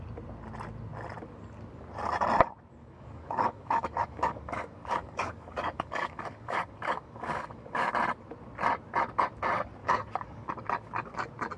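Slurping the last dregs of a chocolate milk drink through a straw from a nearly empty drink carton, with a rapid series of short, rattling sucks about three a second. A louder, longer slurp comes about two seconds in.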